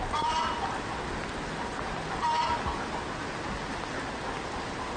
Walking Festival of Sound
13 October 2019
Ouseburn Farm sounds
North East England, England, United Kingdom